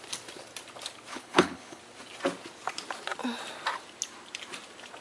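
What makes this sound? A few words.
piglet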